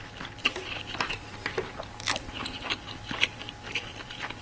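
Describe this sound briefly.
Close-miked eating sounds: biting and chewing sauced frankfurter sausages and white rice, with many short wet clicks and snaps from the mouth.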